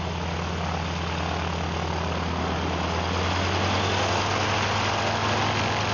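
Boeing Stearman PT-17 biplane's 450 hp radial engine and propeller running at taxi power: a steady low drone that grows a little louder about three seconds in as the plane taxis.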